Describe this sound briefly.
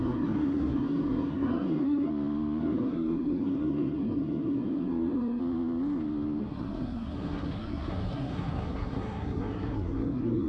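Kawasaki KX450X's single-cylinder four-stroke engine racing under hard throttle, its pitch rising and falling repeatedly with throttle and gear changes.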